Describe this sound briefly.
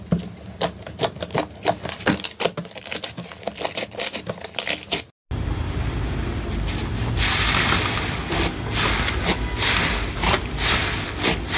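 Slime being stretched, squeezed and pressed by hand, with many small sticky pops and clicks.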